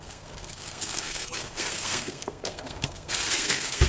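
Plastic wrapping crinkling and rustling as a full-size football helmet is pulled out of its packaging, growing louder in the last second.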